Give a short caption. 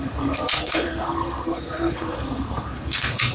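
Sharp plastic clacks from a LEGO-brick Colt 1911 pistol model as its mechanism is worked by hand.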